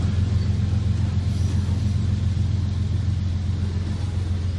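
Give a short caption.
Norfolk Southern diesel freight locomotives passing close by, their engines rumbling steadily.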